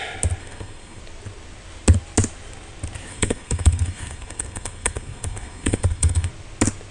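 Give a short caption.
Computer keyboard typing in quick runs of keystrokes, with pauses and a few single, sharper key presses between them.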